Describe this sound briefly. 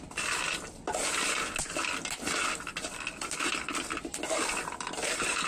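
Cacao beans rattling and scraping against a pan as they are stirred with a wooden spatula while they toast: a constant patter of small clicks and scrapes, with now and then a sharper knock.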